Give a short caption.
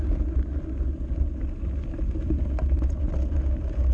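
Steady wind buffeting and rumble on a handlebar-mounted camera as a mountain bike rolls fast down a dirt singletrack, with tyre noise and frequent rattles and knocks over rough ground.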